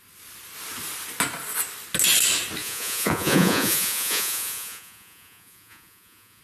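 A few knocks and a metallic clatter as a steel ruler and a metal drawing compass are handled and set down on a wooden workbench, the loudest about two seconds in. Then a plywood board rubs as it slides over the bench top.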